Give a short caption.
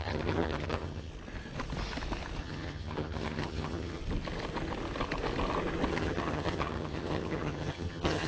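Mountain bike running down a dirt downhill trail: a steady rush of tyre noise and wind on the microphone, with constant rattling and knocking over bumps.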